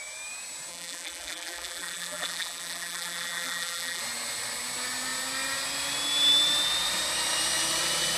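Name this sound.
RC helicopter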